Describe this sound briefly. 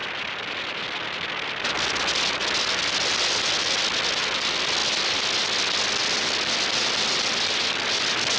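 Wind rushing over the microphone of a camera mounted on a moving bike, a steady loud noise with no engine note.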